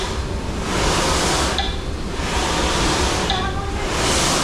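Snowboard sliding and scraping on the moving carpet of an indoor snowboard treadmill, a steady hiss that eases and swells with each turn. A metronome beeps at even spacing, about every second and three quarters, setting the rhythm of the turns.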